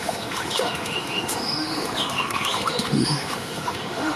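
Small birds chirping in short rising and falling calls, with a single sharp click about a second in and a brief low voice-like call about three seconds in.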